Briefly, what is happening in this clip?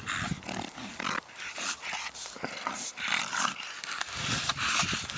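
Two bully-breed dogs play-fighting.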